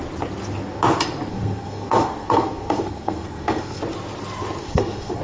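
A steel spoon stirring thick pumpkin purée in a stainless-steel bowl, clinking against the bowl in a string of irregular taps with short metallic rings.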